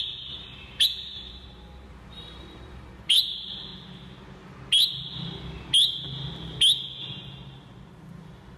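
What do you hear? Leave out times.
Red-whiskered bulbul singing.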